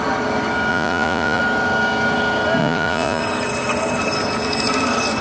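Band saw running with a steady whine while cutting a large grass carp. About three seconds in, a harsher hiss joins for about two seconds.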